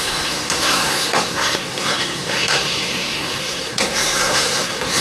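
Onions and spice paste sizzling in oil in an aluminium kadai while a metal spatula stirs them, with a few sharp knocks and scrapes of the spatula against the pan about every second and a half. The masala is being bhuna-fried.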